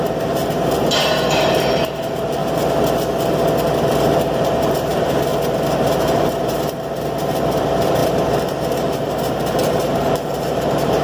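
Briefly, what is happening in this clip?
Stick (shielded metal arc) welding with an E6013 electrode on a horizontal joint in steel plate.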